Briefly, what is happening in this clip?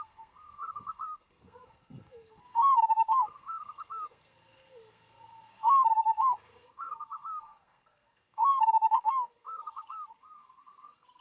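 Zebra dove (perkutut) cooing.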